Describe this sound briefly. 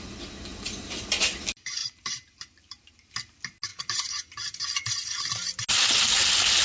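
Bacon and butter sizzling in a frying pan, with a pat of butter pushed about with a fork.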